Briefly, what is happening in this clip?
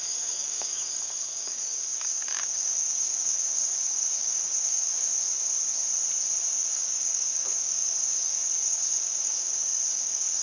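Steady, high-pitched chorus of crickets and other singing insects.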